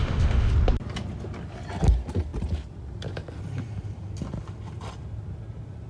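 Scattered light knocks and clicks over a quiet background, the strongest about two seconds in and a few more in the middle.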